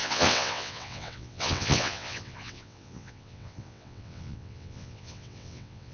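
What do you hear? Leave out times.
Northern pike thrashing in a landing net at the side of a boat, throwing up a series of splashes.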